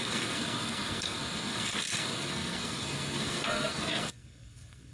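Wood fire crackling: a steady hiss with sharp pops every second or so. It cuts off suddenly about four seconds in.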